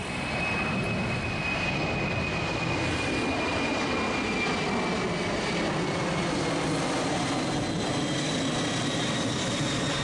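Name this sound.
jet airliner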